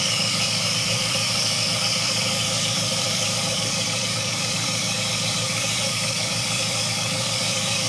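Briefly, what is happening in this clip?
Belt grinder running steadily, an even hum with hiss.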